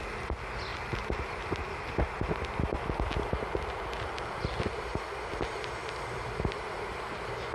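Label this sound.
clicks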